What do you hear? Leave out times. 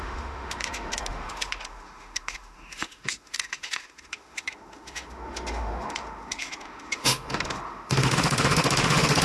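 Ball-pein hammer flattening creases in an aluminium angle strip, the blows sped up fourfold into a rapid clatter of impacts. A steady low hum runs under the louder middle stretch.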